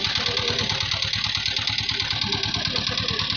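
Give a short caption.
Boat engine running steadily at idle with a rapid, even knocking beat.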